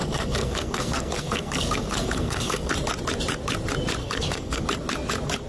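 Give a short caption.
Metal spoon beating eggs in a steel tumbler.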